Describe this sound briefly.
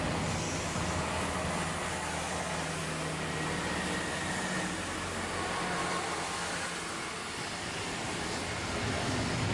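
InterCity 125 High Speed Train pulling away: the diesel engine of the leading Class 43 power car drones as it passes.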